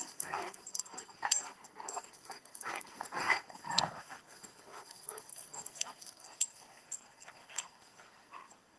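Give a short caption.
Two Irish Wolfhounds, a puppy and an adult, play-fighting.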